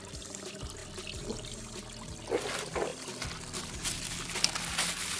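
Shallow stream water trickling over rocks, with light splashes and drips.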